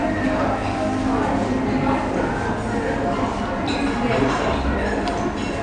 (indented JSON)
{
  "title": "Lubiatowo, Wiktoria holiday resort - canteen",
  "date": "2015-08-16 16:21:00",
  "description": "at a resort canteen. lots of guests having late dinner/early supper. the place was rather busy. order number and dish name are announced through crappy pa system. the owner and the girl at the counter talk to a microphone which is attached to a wall with duck tape.",
  "latitude": "54.81",
  "longitude": "17.83",
  "altitude": "14",
  "timezone": "Europe/Warsaw"
}